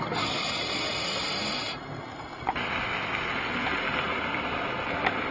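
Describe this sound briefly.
Scuba regulator breathing heard underwater through a camera housing.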